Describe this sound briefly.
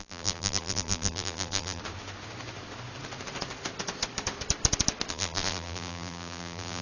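Echolocation calls of a 검은집박쥐, the Alashanian pipistrelle (Hypsugo alaschanicus).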